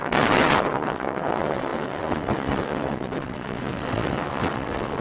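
Wind buffeting the microphone: a loud, rushing noise that eases somewhat in the middle and comes back strongest near the end.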